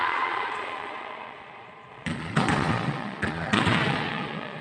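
Voices in a large hall fade over the first two seconds. Then, about two seconds in, a volleyball gives a run of four or five sharp thuds, each ringing on in the hall.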